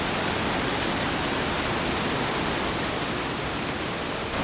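Rogie Falls, a waterfall pouring over rock ledges, with a steady, loud rush of water.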